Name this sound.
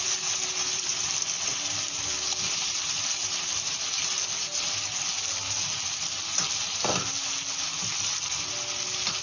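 frying food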